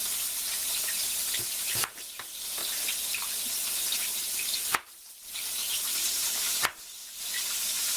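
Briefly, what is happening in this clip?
Firm tofu frying in a pan of oil with a steady sizzle, broken off briefly several times. A few sharp knife chops on a plastic cutting board as sweet potato is sliced.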